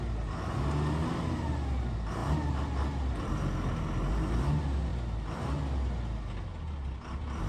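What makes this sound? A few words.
bus engine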